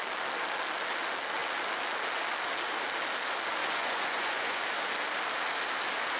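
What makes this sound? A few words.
firecrackers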